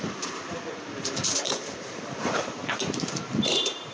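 Laptop packing box and its paper inserts being handled and rummaged through, with a few short rustles and taps.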